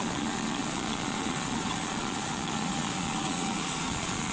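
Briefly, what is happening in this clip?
Six-colour central-impression flexo napkin printing, folding and cutting machine running: a continuous, steady mechanical noise with several steady hum tones.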